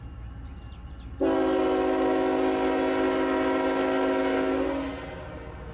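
Diesel locomotive's air horn sounding one long chorded blast of about three and a half seconds, starting suddenly about a second in and dying away, over the low rumble of the approaching train.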